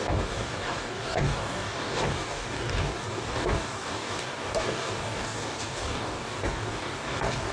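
Ground-meat filling with nuts, raisins and candied fruit sizzling steadily in a frying pan while a wooden spoon stirs it, knocking and scraping against the pan about seven times at uneven intervals.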